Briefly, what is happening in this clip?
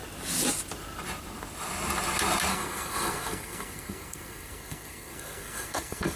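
A few faint, sharp clicks and taps from the vintage spirit stove and its valve rod being handled.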